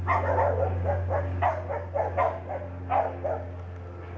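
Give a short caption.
A dog barking over and over.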